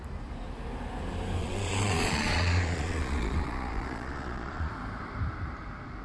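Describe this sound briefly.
A car driving past.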